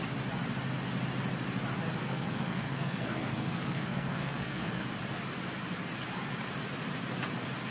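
Steady background noise: an even hiss with a constant high, thin whine and a low hum underneath, unchanging throughout, with a few faint ticks.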